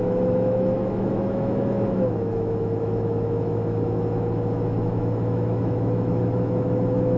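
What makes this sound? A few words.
car interior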